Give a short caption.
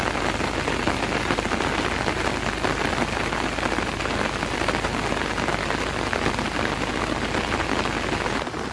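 Steady rain falling, an even wash of drops with no other sound standing out.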